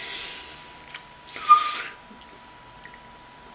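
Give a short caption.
Three short rushes of hissing noise from a person's breaths and hands rubbing as they gesture.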